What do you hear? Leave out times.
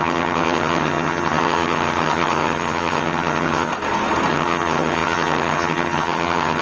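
Vertical milling machine running an end mill through mild steel: the motor and spindle run steadily under the noise of the cut.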